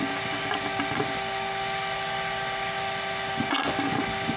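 Shop vacuum with its filter removed running steadily with a pitched motor hum, pulling the water out of the old galvanized water line. A few knocks, and a short loud burst of noise about three-quarters of the way in.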